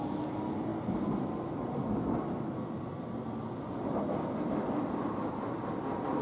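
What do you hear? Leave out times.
Iyotetsu streetcars on the street track.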